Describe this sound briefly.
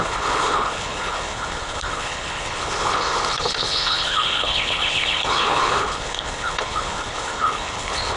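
Woodland birdsong.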